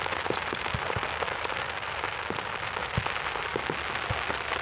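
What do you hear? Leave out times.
Fireworks display: a steady crackle and a stream of sharp pops from bursting shells.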